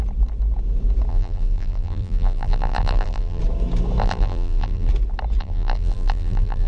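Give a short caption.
Toyota Land Cruiser Prado 120 driving over a rough sandy 4x4 track: a steady low rumble of the vehicle with frequent sharp knocks and rattles as it jolts over ruts and bumps.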